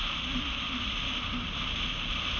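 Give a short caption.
Steady wind rush on the microphone of a camera riding on a moving cruiser motorcycle, with the bike's engine and tyres rumbling low underneath.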